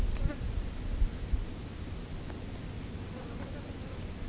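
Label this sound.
insects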